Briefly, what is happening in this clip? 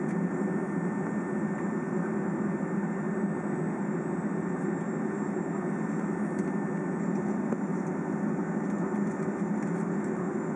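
Cabin noise of a Boeing 757 taxiing in after landing: idling jet engines and cabin air give a steady low drone with a faint high whine.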